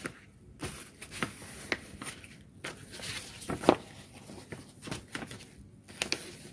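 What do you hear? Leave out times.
Paper and cardboard packaging handled by gloved hands: irregular rustling and crinkling of a folded paper leaflet and a card box, with many sharp taps and clicks as the lid and inserts are moved.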